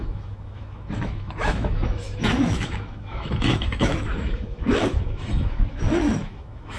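Nash Titan T1 Mk2 bivvy being adjusted by hand: its fabric rustling and frame creaking and clicking in a run of irregular strokes, about two a second, starting about a second in.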